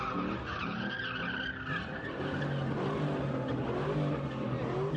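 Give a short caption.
A car doing donuts: its engine revving up and down over and over while the rear tyres screech continuously against the pavement as they spin.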